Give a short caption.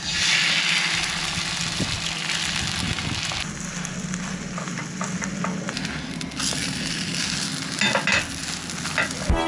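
An egg sizzling as it fries in a nonstick pan on a portable gas stove.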